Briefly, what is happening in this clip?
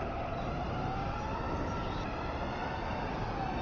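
Electric go-kart motor whining, its pitch rising and falling with speed, over the rumble of the kart running on the track.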